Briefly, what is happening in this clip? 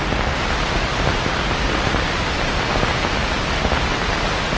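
Steady background hiss of an old film soundtrack, with no distinct sound events.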